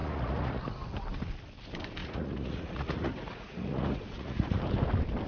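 Mountain bike riding fast down forest singletrack: wind rushing over the microphone, tyres rolling over dirt, leaves and roots, and frequent knocks and rattles from the bike over bumps.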